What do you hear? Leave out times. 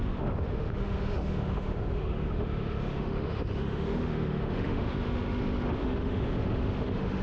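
Motorcycle engine through a Villain GP2 aftermarket exhaust, running under way, its pitch rising and falling with the throttle, with a few sharp ticks. The rider says the muffler has been knocked loose and now shakes and rattles like a tin can when the engine runs.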